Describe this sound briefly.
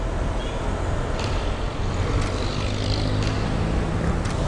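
Motorcycle on the move at road speed: its engine running under heavy wind rush on the microphone, with road traffic around.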